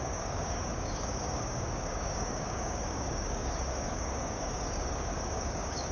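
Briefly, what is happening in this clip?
Steady high-pitched insect chorus, a continuous unbroken drone, over an even hiss, with a few short faint chirps scattered through.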